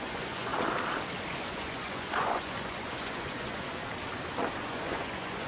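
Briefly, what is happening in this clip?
Outdoor ambience: a steady hiss with a faint high whine throughout, broken about half a dozen times by short rustles or knocks.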